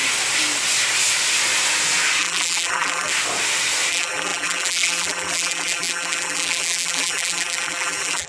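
High-velocity pet grooming dryer blowing a steady rush of air as a wet dog is dried, switched off abruptly near the end.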